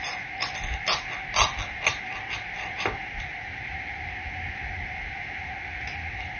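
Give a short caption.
Gracey 1/2 curette's metal blade scraping in short working strokes against the plastic teeth of a dental typodont, heard as faint quick clicks.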